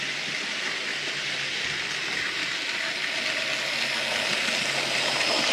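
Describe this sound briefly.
Electrotren HO/OO-scale Taff Vale Railway 0-6-0 model locomotive running on the layout's track: a steady rushing rumble of its 5-pole motor and wheels on the rails over a low hum.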